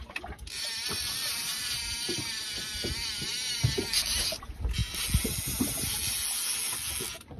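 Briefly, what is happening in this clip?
Fishing reel running under load while a hooked dentex is fought.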